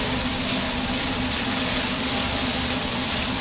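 Corn kernels frying in a hot skillet, a steady sizzle, over a low steady hum.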